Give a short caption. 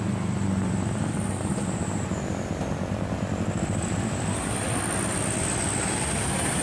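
Boeing 737-800's CFM56 turbofan engines running at taxi power, with a high, wavering fan whine over a low rumble.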